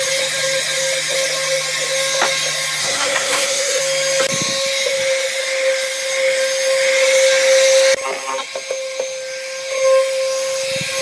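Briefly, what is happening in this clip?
Corded electric palm sander running with a steady whine, its pad rubbing over pallet-wood slats with a rough hiss and a few small knocks as it is moved around.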